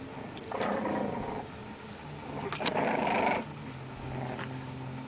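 English bulldog puppies play-fighting and growling, in two short bursts: one about half a second in and a louder one about two and a half seconds in.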